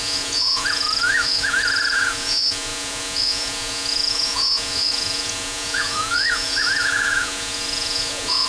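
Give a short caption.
Crickets chirping steadily in short repeated pulses.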